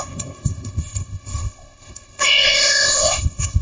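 Red fox whining: two long, high, meow-like calls of about a second each, one at the very start and one about two and a half seconds in.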